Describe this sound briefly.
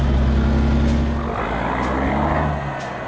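Peterbilt semi-truck's diesel engine pulling away under heavy throttle.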